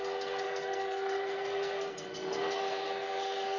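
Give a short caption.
Grade-crossing warning bell dinging in a fast, steady rhythm as the steam locomotive approaches.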